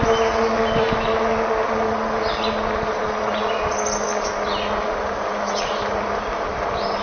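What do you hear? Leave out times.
Electric bike's motor humming steadily at one pitch, with wind rumbling on the microphone and short high chirps scattered above.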